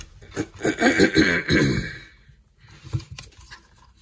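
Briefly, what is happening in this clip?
Clicks and taps of a hinged clear plastic port cover being pried open on a rubber-armoured LED work light.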